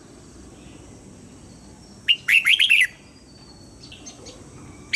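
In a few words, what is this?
bulbul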